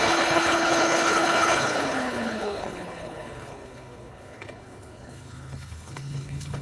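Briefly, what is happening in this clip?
Hoover Turbopower Freedom upright vacuum cleaner running loud on its high setting with a steady motor whine, its brush roll not turning, which the owner puts down to a snapped or stretched belt.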